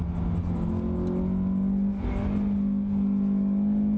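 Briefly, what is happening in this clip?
A car engine working hard through an autocross course.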